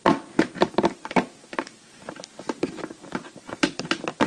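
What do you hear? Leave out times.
Handling noise: irregular taps, clicks and scraping as the parts of a homemade mister are slipped into their slots.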